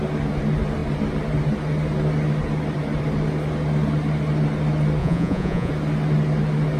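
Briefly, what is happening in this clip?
A steady mechanical hum, a constant low drone with an even hiss over it, unchanging throughout.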